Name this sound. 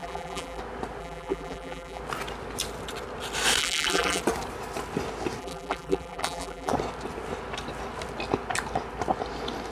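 apple eating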